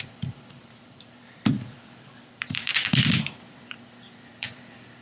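Glass nail polish bottles clicking and knocking as they are picked up and set down on a tabletop: a few single knocks, and a quick cluster of clinks about three seconds in.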